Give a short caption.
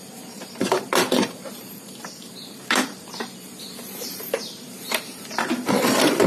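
Handling noises on a workbench while multimeter probes are set up: a few sharp knocks and rustles.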